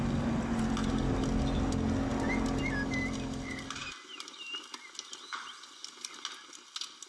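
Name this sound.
boat motor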